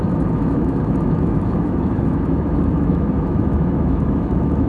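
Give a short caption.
Jet airliner cabin noise in flight: a loud, steady drone of engines and rushing air, heaviest in the low range, with a few faint steady tones above it.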